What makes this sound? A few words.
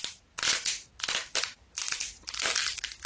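clay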